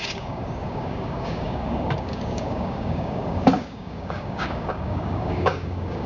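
Metal parts clinking and knocking as a bracket and its hardware are worked onto a loose turbocharger by hand, over a steady workshop background hum. One louder clank comes a little past the middle, with a few lighter clicks around it.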